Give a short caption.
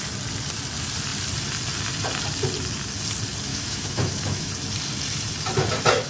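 Flour-dredged soft-shell crabs frying in hot oil in a cast iron pan: a steady sizzle with a few louder pops and spits.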